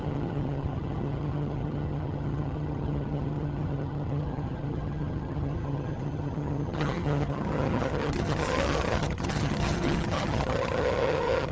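Car driving at highway speed, heard from inside through a dashcam microphone: loud, steady road and engine noise. About seven seconds in it turns louder and harsher, with crackling and a wavering squeal.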